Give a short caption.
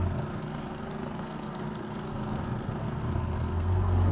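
Audio recording played as a strange radio-telescope RF signal.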